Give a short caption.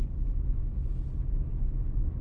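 Car cabin noise while driving: a steady low rumble of engine and tyres on the road.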